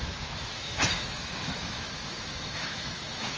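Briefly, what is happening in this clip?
Two steam locomotives, Mikado 40 and Mikado 3025, pulling a passenger train away.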